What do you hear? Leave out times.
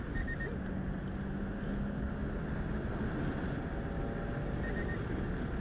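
Inside the cabin of a Subaru Impreza STI with its turbocharged flat-four pulling at high speed: a steady engine drone over road and wind noise.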